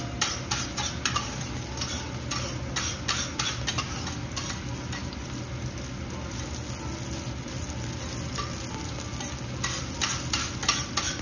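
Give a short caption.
Wagyu steak and vegetables sizzling steadily on a steel teppanyaki griddle.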